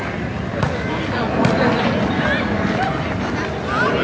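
Football kicked on a dirt pitch: two sharp thuds about a second apart, the second louder, over the murmur of players and spectators calling out.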